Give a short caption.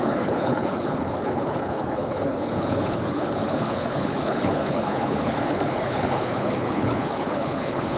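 Model railway train (a model Class 37 diesel locomotive with sheeted wagons) running along the track with a steady rolling rattle of small wheels on the rails.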